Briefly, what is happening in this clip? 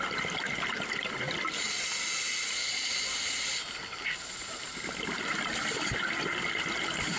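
Scuba regulator breathing heard underwater.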